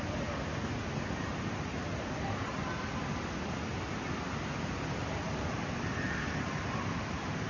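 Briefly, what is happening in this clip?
Steady rush of water pouring from the water-slide outlets into the splash pool of an indoor water park, with faint distant voices.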